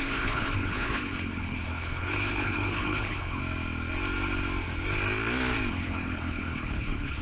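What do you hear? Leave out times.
Suzuki DR-Z400E dirt bike's single-cylinder four-stroke engine under way on a trail, repeatedly revving up and dropping back as the rider accelerates and shifts, with the odd sharp knock from the bike over bumps.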